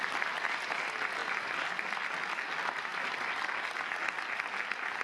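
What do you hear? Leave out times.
A large audience applauding, loud and steady.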